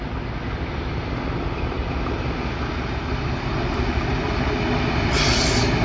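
A train approaching, its low rumble growing steadily louder, with a short burst of hiss about five seconds in.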